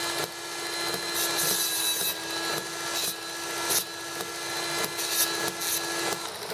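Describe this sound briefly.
Dremel rotary tool with an abrasive cut-off wheel running at speed and grinding through a small metal pipe: a steady motor whine with gritty cutting noise that swells and eases as the wheel is pressed in and backed off.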